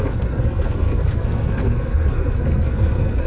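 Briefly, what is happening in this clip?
Truck engine running at low, steady revs, heard from inside the cab as the truck creeps across a rough dirt lot to park.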